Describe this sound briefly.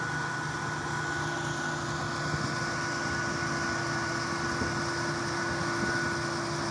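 Fiatagri 3650 combine harvester running close by while cutting wheat.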